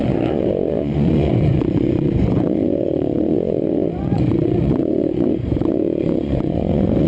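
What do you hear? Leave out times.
Dirt bike engine revving up and down without a break as it is ridden hard over a rough, twisting woods trail, heard close up from the rider's helmet camera.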